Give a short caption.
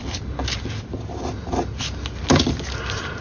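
Toothbrush bristles and dental floss worked over plastic model teeth by gloved hands, brushing and flossing away excess glass ionomer sealant: faint, irregular scraping, clicking and rustling, with a few sharper clicks.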